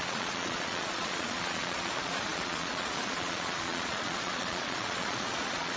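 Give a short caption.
Waterfall cascading down a rocky stepped face, a steady, even rush of white water.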